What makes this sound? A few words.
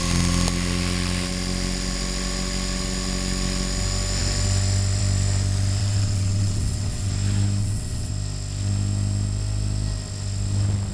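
RC helicopter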